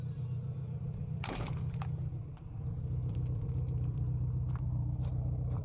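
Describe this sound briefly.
A car engine idling loudly and steadily without revving.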